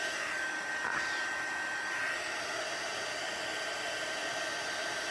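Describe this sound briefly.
Handheld embossing heat gun blowing steadily.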